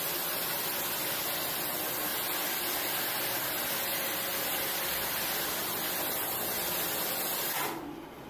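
Floor-cleaning machine running, a steady even hiss that cuts off suddenly with a click near the end.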